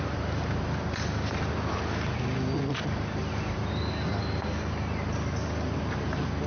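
Outdoor background noise with a few sharp clicks or taps, the loudest about a second in, and a brief high thin chirp near the middle.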